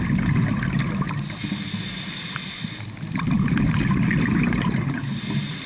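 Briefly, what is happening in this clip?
Scuba diver breathing through a regulator underwater.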